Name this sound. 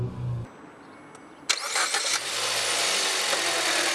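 car engine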